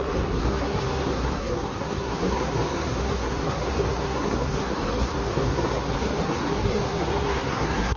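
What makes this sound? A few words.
river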